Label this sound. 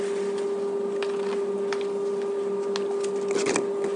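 brake disc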